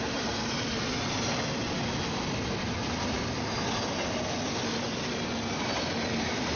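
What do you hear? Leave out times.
CSX double-stack intermodal container train passing at speed: loud, steady rumble and clatter of the cars' wheels on the rails, with a faint steady whine mixed in.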